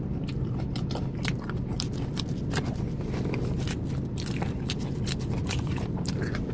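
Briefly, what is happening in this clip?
Close-up chewing and crunching of a dressed lettuce and boiled-egg salad, with irregular sharp clicks of a fork picking at a plastic clamshell container, over a steady low hum.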